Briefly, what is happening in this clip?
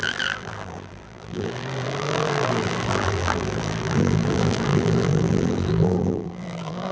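Rally cars at full throttle on a special stage, one after another, engines revving hard and climbing in pitch through the gears with quick drops at each upshift.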